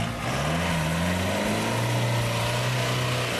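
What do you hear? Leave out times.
Holden four-wheel-drive ute's engine revving up and down repeatedly as it climbs a slippery, rutted mud hill.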